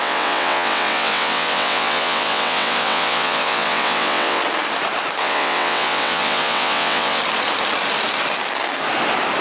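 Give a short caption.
Sustained machine-gun fire in long, nearly unbroken bursts, loud and dense.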